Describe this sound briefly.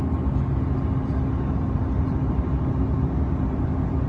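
Cabin noise of a CRJ-700 regional jet taking off and climbing: its rear-mounted turbofans run at high thrust with a steady hum over a deep rumble.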